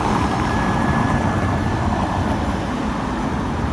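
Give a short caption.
City street traffic.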